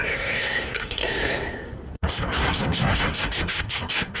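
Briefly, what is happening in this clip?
Puller's centre screw being wound in with an adjustable wrench against a tight crankshaft timing-belt pulley.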